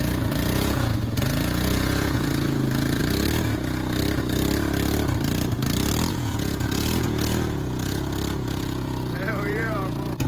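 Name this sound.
ATV engine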